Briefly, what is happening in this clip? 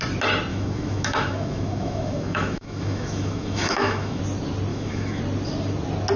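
Metal spoon clinking against a glass mug while stirring a matcha milk drink: about ten light, irregular clinks over a faint steady low hum.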